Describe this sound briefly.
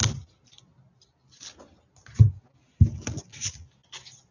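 Trading cards being sorted and packed by hand on a table: irregular sharp clicks and taps, with light rustling in between.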